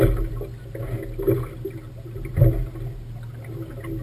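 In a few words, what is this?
air horn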